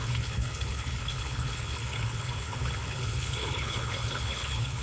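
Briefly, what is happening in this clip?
Bathroom sink tap running steadily into the basin while water is splashed onto the face with the hands, with a few sharp clicks along the way.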